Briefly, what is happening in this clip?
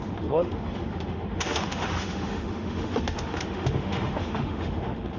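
A crab and lobster pot, a steel frame wrapped in rope with netting, being hauled up over the side of a small boat.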